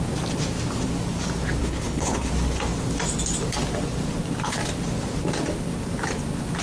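Airedale Terrier crunching hard bone-shaped dog biscuits: irregular sharp crunches and clicks, coming more often from about two seconds in.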